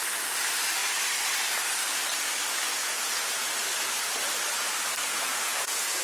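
A steady, even rushing hiss like running water or rain, with a couple of faint ticks.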